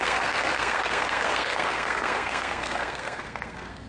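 Audience applauding, the clapping dying away over the last second or so.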